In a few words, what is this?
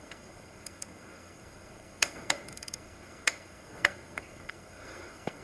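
torque wrench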